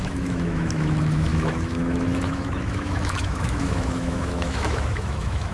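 Choppy water washing along the bank. Under it, a distant engine drones steadily and fades out about five seconds in.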